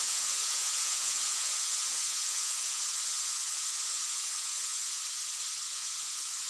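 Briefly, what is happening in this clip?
Keema and peas sizzling steadily in a non-stick frying pan.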